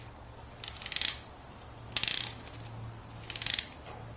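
Ratchet clicking of a RAP4 T68 paintball magazine's wind-up spring being wound by hand: short bursts of rapid clicks, one with each twist, about one burst a second, driving the feed piston down.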